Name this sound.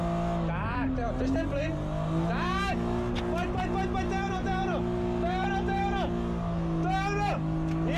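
car engine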